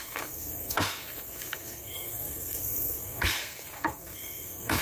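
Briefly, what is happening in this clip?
A blade chopping at a wooden pole.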